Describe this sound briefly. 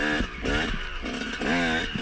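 Yamaha YZ125 single-cylinder two-stroke dirt bike engine revving up and down over and over as the throttle is worked along a rough trail.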